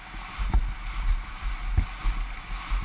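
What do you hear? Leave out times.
Downhill mountain bike ridden fast over a rough dirt track, heard through a helmet-mounted GoPro: a steady low rumble and rattle from tyres, suspension and frame.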